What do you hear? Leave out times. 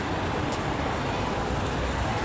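Steady road traffic noise on a busy city street, an even rumble and hiss of passing cars and buses.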